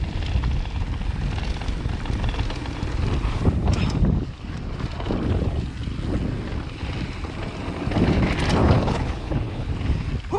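Wind rushing over an action camera's microphone as a Vitus Sommet full-suspension mountain bike rolls fast down a dirt trail, with a low tyre rumble on the dirt and occasional knocks and rattles from the bike over bumps.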